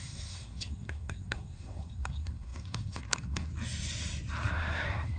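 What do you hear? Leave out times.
Eggshell being tapped and cracked open: a run of sharp, irregular clicks, with a couple of brief rustles of a leaf being handled and a steady low rumble underneath. The egg has been roasted in the embers and is cracked with a small stone and the fingers.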